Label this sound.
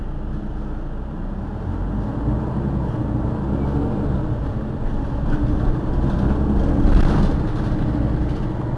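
bus engine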